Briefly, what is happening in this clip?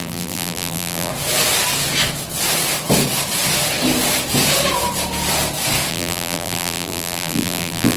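Paint roller rolling up and down a wall: a steady rubbing with many repeated strokes.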